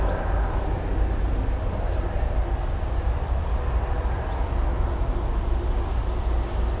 Utena, Lithuania, in abandoned factory
the building of abandoned factory (soviet era relict). echoes of traffic, winds and... ages
Utenos rajono savivaldybė, Utenos apskritis, Lietuva, 10 September